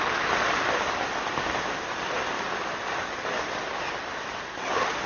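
Rain falling steadily on wet pavement and puddles, a continuous even hiss.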